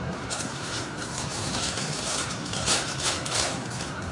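Foil trading-card pack wrapper being opened and crinkled in the hand: irregular crackling rustles, loudest about three seconds in.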